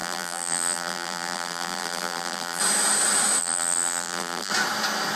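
CNC lathe running with its spindle turning a brass workpiece: a steady machine hum, with a high hiss as the tool cuts a groove into the brass, briefly about half a second in and again for about a second and a half in the middle. Two sharp clicks come close together near the end.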